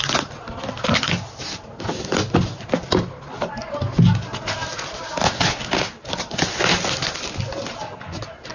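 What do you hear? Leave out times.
Packaging being handled: paper or plastic torn and crinkled by hand, an irregular run of sharp crackles and clicks with short tearing sounds in between.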